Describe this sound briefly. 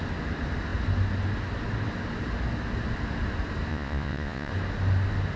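Steady low rumbling outdoor ambience, with wind buffeting the microphone in uneven gusts.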